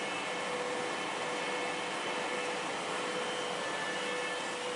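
Twin-screw extruder pelletizing line running: steady machine noise with a steady mid-pitched tone, like the hum of blowers and motors.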